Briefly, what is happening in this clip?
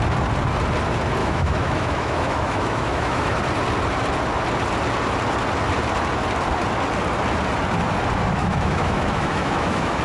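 Steady rain falling, an even hiss.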